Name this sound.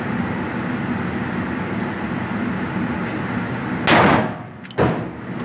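pistol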